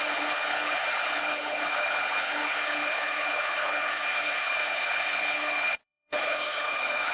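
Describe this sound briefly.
CNC router spindles running at high speed while their bits carve wood held on a rotary axis: a steady high-pitched whine over the hiss of cutting.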